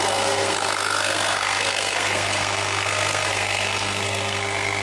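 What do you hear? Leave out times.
A few clicks and knocks as a Nespresso capsule coffee machine is loaded and closed.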